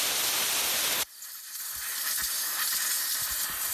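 Compressed-air blow gun hissing as it blasts into a corroded round trailer connector socket, blowing it out to clear the fault that keeps the marker lights on. A very loud hiss for just over a second, then after a short dip a second, steadier hiss with low spluttering pops.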